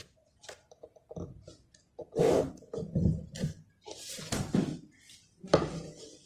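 A pen scratching across paper in several short, irregular strokes as the axes of a graph are drawn.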